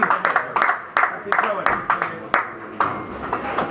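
A few people clapping, loose and irregular claps over the first three seconds, with voices talking.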